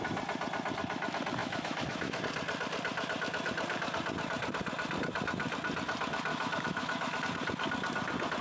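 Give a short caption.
Two-wheel walking tractor's single-cylinder engine running steadily with a rapid, even beat.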